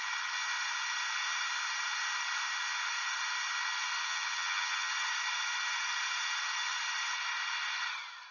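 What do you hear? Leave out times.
Rose engine lathe's high-speed cutter motor and the dust-collection vacuum running together: a steady, loud whine over hiss.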